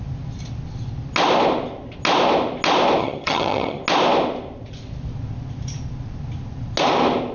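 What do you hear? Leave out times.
.22 Walther GSP target pistol shots heard from near the target, each with a short echo off the range walls. There is a single shot.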